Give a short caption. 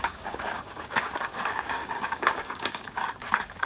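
A litter of young Labrador puppies eating from food bowls: a quick, irregular stream of small clicks and clatters from chewing, lapping and bowls knocking about.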